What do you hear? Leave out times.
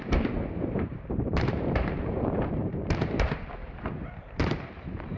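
Aerial firework shells bursting one after another, a dense run of sharp bangs with rolling echoes.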